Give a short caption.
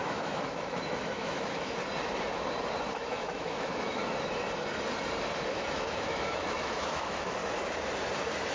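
Freight train cars (tank cars, covered hoppers and boxcars) passing at speed: a steady, unbroken noise of steel wheels running on the rails.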